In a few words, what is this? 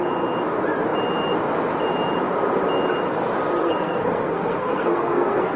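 reversing alarm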